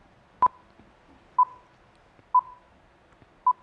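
Four short beeps of one steady mid-pitched test tone, about a second apart, the last one shorter and quieter: broadcast countdown pips played with colour bars before a programme starts.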